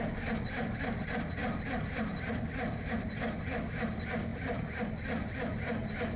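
Starter cranking a cold, heavy engine over in an even rhythm of about four beats a second, starting suddenly and not catching. A steady low engine hum runs underneath.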